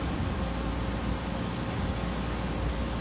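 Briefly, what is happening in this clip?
Höfler HF 2000L CNC gear hobber running mid-cut: a steady machine hum and hiss with a faint constant whine.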